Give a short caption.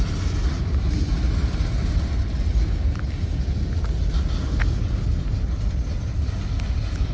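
Freight cars of a manifest train, boxcars and covered hoppers, rolling past: a steady low rumble of steel wheels on rail.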